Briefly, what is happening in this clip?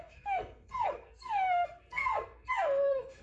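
A collie-type dog whining in a run of about eight high cries, each falling in pitch, a few of them drawn out longer than the rest.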